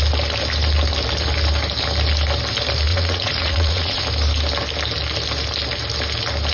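Rohu fish pieces shallow-frying in hot mustard oil in a kadhai: a steady sizzle and crackle, with a low hum underneath.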